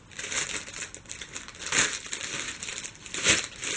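Clear plastic packaging crinkling and crackling as it is handled and pulled open by hand, irregularly, with sharper crackles about two seconds in and again later.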